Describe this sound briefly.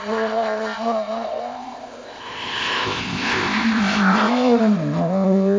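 Racing hatchback's engine held at high revs as it climbs a hill-climb course, a steady high engine note.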